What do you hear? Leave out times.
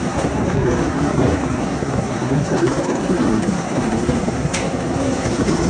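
Tram running along its rails, heard from on board: a steady rumble of wheels on track.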